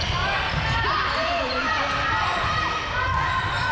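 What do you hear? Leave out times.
Volleyball rally in a large gym: overlapping voices of players and spectators calling out, echoing in the hall, with the sharp smacks of the ball being hit.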